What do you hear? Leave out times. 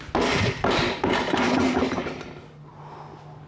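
A strongman's heavy, forceful breathing and straining between reps of a heavy axle press.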